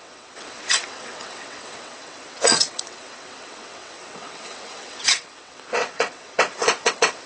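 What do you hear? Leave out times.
Zippo lighter worked through a flip trick: sharp metallic clicks of the hinged lid snapping and the flint wheel being struck.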